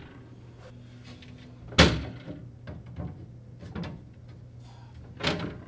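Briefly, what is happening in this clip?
Glass crisper shelf and plastic support of a Whirlpool Sidekick refrigerator being set back into place by hand.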